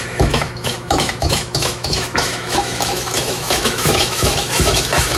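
Wire whisk beating thick pancake batter in a stainless steel mixing bowl: repeated light tapping and scraping of the wires against the metal bowl, a few strokes a second.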